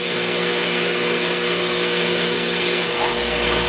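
CNC lathe running inside its enclosure: a loud steady hiss over a hum of several steady tones, with a deep low rumble joining about three seconds in.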